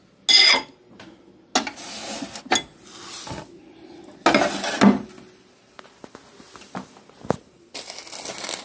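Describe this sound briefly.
Scattered small clicks and a few louder clatters and scrapes of a metal fork against a ceramic bowl of cooked noodles.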